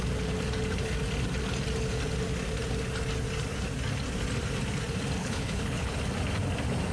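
Model railway freight train of Lowmac wagons rolling past over the yard's track and points: a low rumble with scattered light wheel clicks, and a steady hum that fades out about three seconds in.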